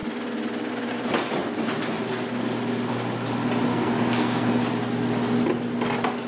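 A machine running with a steady hum, with a few sharp knocks and clanks over it.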